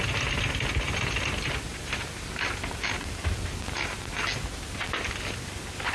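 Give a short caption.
Manual typewriter being typed on in a quick, dense run of keystrokes.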